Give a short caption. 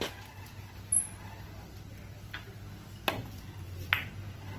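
Carom billiard balls on a heated table.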